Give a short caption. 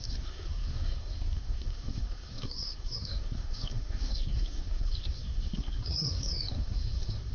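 An uneven low rumble of wind on the microphone. Over it, birds chirp and whistle throughout in short rising and falling calls, and insects buzz faintly at times.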